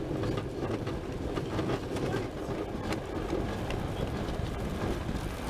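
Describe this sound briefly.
Steady rushing noise inside the cockpit of a pedal-powered human-powered aircraft under way: airflow over the fairing and the pedal drive, heavy at the low end, with no breaks.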